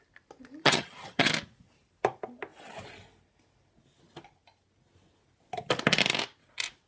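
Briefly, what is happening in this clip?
Dice rattling and clacking in a plastic dice-stacking cup on a table.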